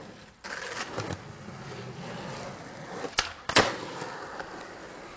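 Skateboard wheels rolling on concrete with a steady grinding hiss, broken by two sharp clacks of the board about half a second apart a little past halfway, the second the loudest.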